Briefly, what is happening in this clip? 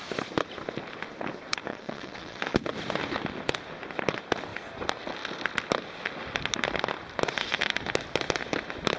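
Many fireworks going off at once: a dense, continuous crackle of firecrackers and bangs, some louder and nearer, others fainter.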